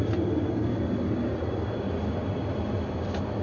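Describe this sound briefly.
Steady low rumble of an Airbus A320-family jetliner's cabin noise in cruise, engine and airflow noise heard inside the aircraft lavatory.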